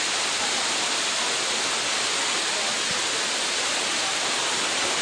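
Waterfall pouring down close by: a loud, steady rushing of falling water and spray.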